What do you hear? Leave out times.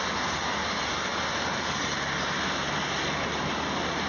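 RC desert buggy running over gravelly dirt, its body and chassis rattling with sharp scrapes and clicks.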